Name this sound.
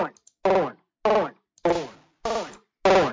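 drum machine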